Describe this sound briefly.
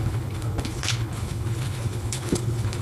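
Kitchen ambience at a dorayaki griddle: a steady low hum with scattered light clicks and taps.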